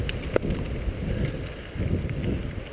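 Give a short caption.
Mountain bike rolling fast down a dirt track: tyre rumble and wind buffeting the camera's microphone, with scattered rattles and clicks from the bike jolting over bumps.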